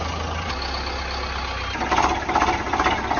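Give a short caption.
Tractor engine sound running steadily.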